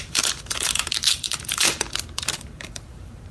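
Foil trading-card booster pack wrapper crinkling and tearing as it is opened by hand. The crackle is loudest just after one and a half seconds in and stops about two and a half seconds in.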